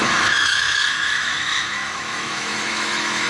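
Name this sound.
power tool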